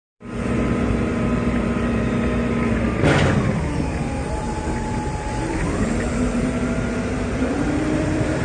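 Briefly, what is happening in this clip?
A heavy-equipment diesel engine runs steadily.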